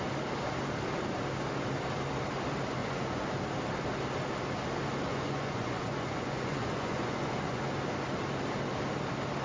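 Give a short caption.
Helicopter in flight heard from inside the cabin: loud, steady rotor and engine noise with a constant low hum underneath.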